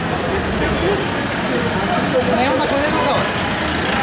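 Busy street at night: people talking nearby over the steady low rumble of car engines in slow traffic.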